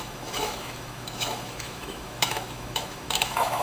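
A spoon stirring ground beef with chopped onion and garlic in a black nonstick frying pan, with irregular scrapes and taps against the pan that come quicker near the end.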